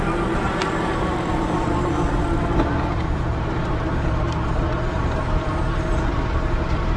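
Wind rumbling on the microphone and tyre noise from a bicycle rolling along a campground road, with a faint steady hum behind it and a couple of light clicks.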